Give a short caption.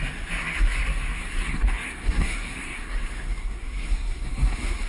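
Snowboard sliding and carving over soft spring snow: a continuous scraping hiss with wind buffeting the microphone as a low rumble, and a few sharp knocks from bumps along the way.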